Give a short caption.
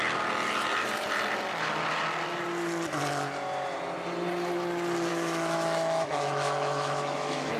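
Race car engines at full throttle, passing one after another; their pitch climbs and drops back in steps as they upshift, over and over.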